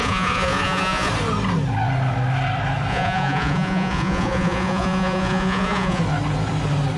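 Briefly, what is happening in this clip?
Drift car's engine revving up and down in repeated swells as it slides in circles, its rear tyres spinning and squealing on the asphalt.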